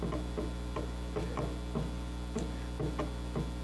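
Computer keyboard keys tapped at an uneven pace, a few keystrokes a second with some in quick pairs, over a steady electrical hum.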